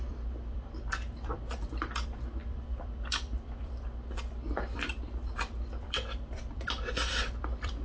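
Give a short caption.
Close-up chewing of stir-fried pork cartilage: faint, irregular crunches and clicks as the gristle is bitten through, a few of them sharper and louder.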